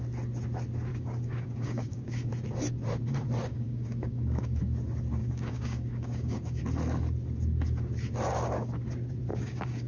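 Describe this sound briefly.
Handling noise of a shoelace being threaded through a sneaker and the shoe moved on carpet: scattered scratchy rustles and small clicks.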